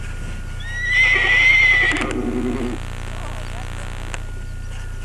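A pony whinnying once, starting about half a second in: a high, level call that drops into a lower, shaky ending and stops about two seconds later.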